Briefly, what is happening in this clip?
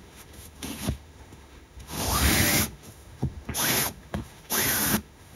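Nylon paracord being drawn through a macramé weave: four sliding, rubbing pulls.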